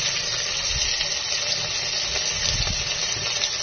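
Hot oil sizzling steadily with a light crackle in an aluminium pressure cooker as chopped onions are tipped into it.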